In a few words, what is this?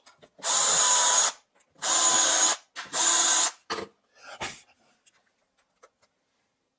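cordless drill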